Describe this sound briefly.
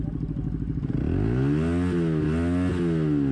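Single-cylinder sport motorcycle idling with a steady beat.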